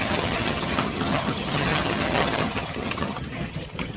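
Continuous rustling and crinkling of a large plastic Christmas tree storage bag being pulled out of a storage hatch, with a sharp knock near the end.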